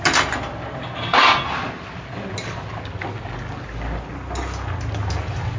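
Steel pot lid clanking twice as it is set down, then a metal spatula scraping and stirring in an aluminium kadai of simmering curry, with small clicks. A low steady hum grows underneath near the end.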